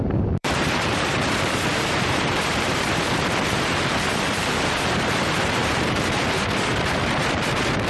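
Loud, steady rush of wind over the microphone from a moving bus, with the bus's running noise beneath. The sound cuts out for an instant about half a second in.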